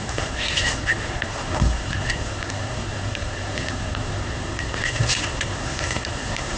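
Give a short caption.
Irregular sharp clicks and taps of an eyeless red-eared slider turtle snapping at food pellets and scrabbling against a shallow plastic tub, over a faint steady low hum.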